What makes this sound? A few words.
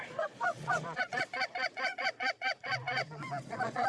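goose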